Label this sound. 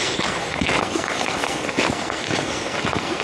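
footsteps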